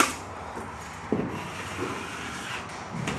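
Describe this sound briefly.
Drywall knife scraping joint compound over joint tape on a gypsum-board seam, in repeated drawn strokes with a few sharp clicks of the blade against the board.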